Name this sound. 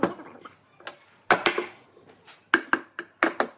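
power tool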